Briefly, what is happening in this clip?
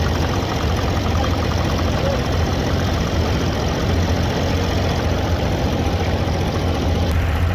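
Inboard diesel engine of a wooden abra water taxi running steadily under way, a loud, even low drone.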